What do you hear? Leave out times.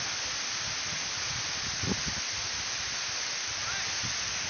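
Tall waterfall plunging down a cliff: a steady, dense rush of falling water and spray.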